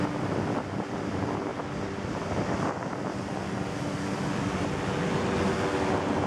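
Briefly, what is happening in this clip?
Surf breaking and washing up the beach, with wind buffeting the microphone and the sound swelling and easing with the waves.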